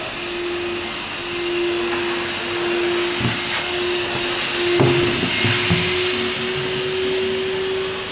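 A steady machine hum: a constant whine over a whooshing noise, like a motor or fan running, with one sharp click about five seconds in.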